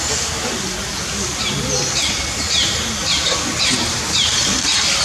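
A small bird chirping repeatedly, short high falling chirps about two to three a second, starting a couple of seconds in, over steady outdoor background noise.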